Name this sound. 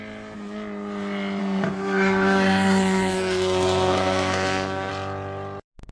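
race car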